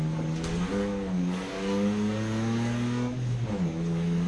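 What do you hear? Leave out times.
Racing car engine revving hard, its pitch climbing and dropping again and again as it accelerates and lifts off.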